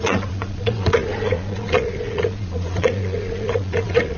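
A telephone being dialled: a sharp click about once a second, with a steady tone sounding between the clicks.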